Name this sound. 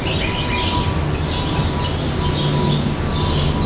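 birds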